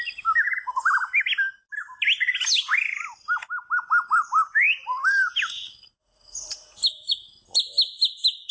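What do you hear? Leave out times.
White-rumped shama singing: a varied run of clear whistled phrases, up- and down-sliding notes and fast high trills, broken by short pauses.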